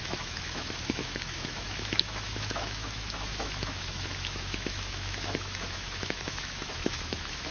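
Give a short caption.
Steady rain falling, a continuous hiss with many separate drops ticking close by.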